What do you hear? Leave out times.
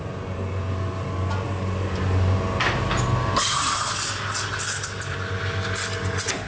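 Commercial espresso machine pulling a shot: its pump hums steadily while espresso runs into the cup.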